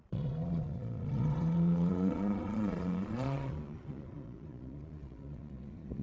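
A car engine accelerating hard, its pitch rising steadily, then dipping and rising briefly about three seconds in before it drops away to a lower rumble as the car drives off.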